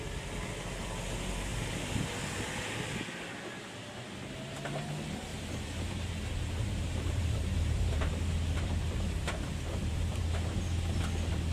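Car engine and road noise heard from inside the cabin while driving a forest road. The engine note dips briefly about three and a half seconds in, then settles into a deeper, louder rumble.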